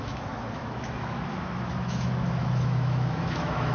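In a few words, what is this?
vehicle engine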